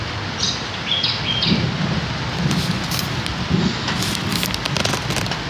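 Steady outdoor storm ambience under a grey sky: an even hiss with soft low rumbles, a bird giving a few short high chirps about half a second in, and scattered sharp clicks in the second half.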